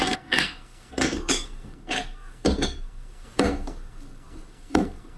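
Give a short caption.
Metal parts and hand tools clinking against each other.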